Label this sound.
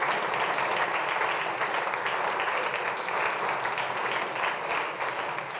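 applause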